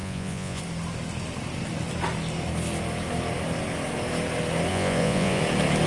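A motor vehicle's engine running at a steady pitch and growing steadily louder as it approaches.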